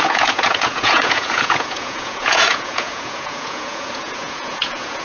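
Crinkling of a potato chip bag as a hand rummages inside it for a chip: a run of sharp crackles over the first two seconds, one more rustle about two and a half seconds in, then quiet.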